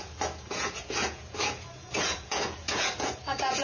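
Spatula stirring and scraping thick paneer masala gravy around a metal kadhai as it cooks down, an irregular run of scrapes and knocks against the pan.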